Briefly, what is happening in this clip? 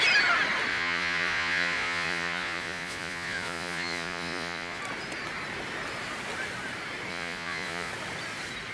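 A flock of gulls calling, many short overlapping cries over a steady wash of noise.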